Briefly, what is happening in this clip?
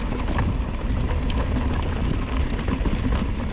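Wind rushing over the microphone and a mountain bike's tyres and frame rattling over rocks and roots at speed on a rough downhill trail.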